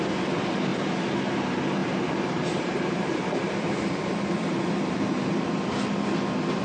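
Steady hum and rumble inside a TTC Flexity streetcar riding along, with a few faint ticks.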